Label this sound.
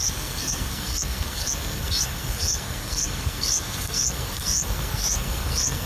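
bird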